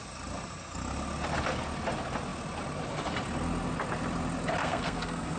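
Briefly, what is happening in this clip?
JCB backhoe loader's diesel engine revving up under load and easing back toward idle several times as the front loader bucket pushes and scoops soil and rocks.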